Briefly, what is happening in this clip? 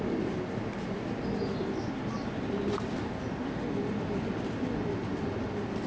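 Many domestic buchón pouter pigeons in a loft cooing continuously, their overlapping low coos running on without a break.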